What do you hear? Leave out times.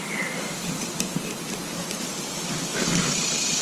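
Fillet knife cutting into a gafftopsail catfish on a plastic cooler lid.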